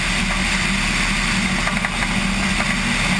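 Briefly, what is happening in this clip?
DHC-2 Beaver floatplane's radial engine and propeller running steadily in flight, mixed with heavy wind rush over the wing-mounted camera.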